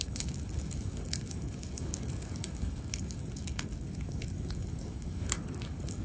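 Campfire crackling: scattered sharp pops and snaps over a steady low rumble, with one louder pop about five and a half seconds in.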